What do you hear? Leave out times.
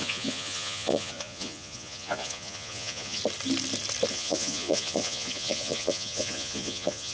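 Sliced red onions hitting hot oil in an aluminium pot over a wood fire, sizzling as they fry, with a wooden spatula knocking and scraping against the pot as they are stirred.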